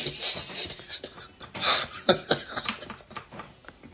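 A man laughing hard in irregular breathy bursts, loudest about two seconds in.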